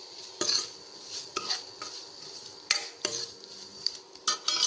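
Steel spoon stirring a dry fry of capsicum, onion and tomato coated in chilli powder in a metal pot, scraping and clinking against the pot in irregular strokes over a light sizzle.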